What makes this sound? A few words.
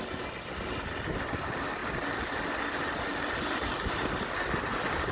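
vehicle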